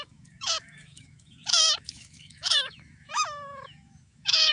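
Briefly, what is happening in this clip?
Female grey francolin calling.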